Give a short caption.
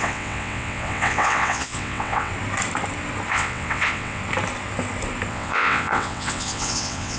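Small plastic tray knocking and scraping on a tile floor as a kitten scrambles in and out of it and tips it, with jingles from a little bell on a feather wand toy.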